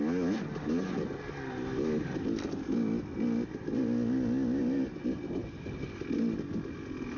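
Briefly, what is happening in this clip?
2018 KTM 250 XC-W TPI fuel-injected two-stroke single running under load on a trail ride, revs rising and falling with the throttle.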